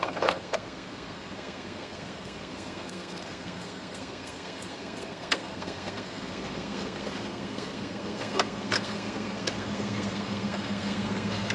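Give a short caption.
Sharp plastic clicks and knocks as the airbox housing and intake ducting are pressed into place in the engine bay, scattered one or two at a time.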